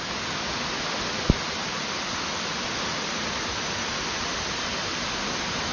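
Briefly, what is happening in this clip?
Steady rushing of river water.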